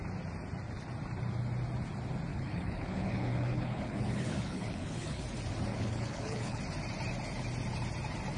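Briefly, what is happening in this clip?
Tracked armoured military vehicle driving past: a steady engine drone with a low hum and broad rumbling noise that holds throughout.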